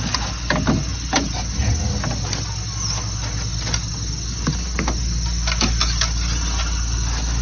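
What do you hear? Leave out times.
Scattered sharp clicks and light knocks of binding wire being cut and twisted with pliers against bamboo slats, over a steady high chirring of insects.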